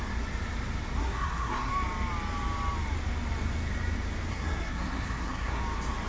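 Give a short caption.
Stray domestic cats in a standoff, giving several drawn-out, wavering yowls.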